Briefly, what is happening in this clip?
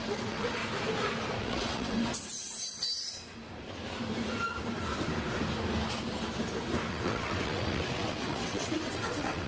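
Norfolk Southern freight train's covered hopper cars rolling past close by, a steady noise of steel wheels running over the rails.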